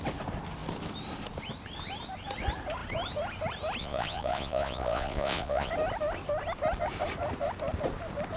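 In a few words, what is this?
guinea pig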